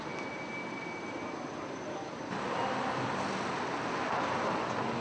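Road traffic on a busy high street: a steady noise of cars, growing louder about halfway through.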